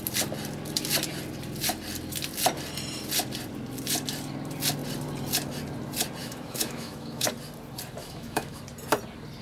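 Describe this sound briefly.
Cleaver chopping green onions on a thick round wooden chopping block.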